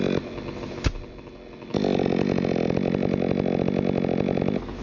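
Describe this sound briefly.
Stihl MS 462 two-stroke chainsaw running at high revs through the fir trunk, in several stretches that cut off abruptly.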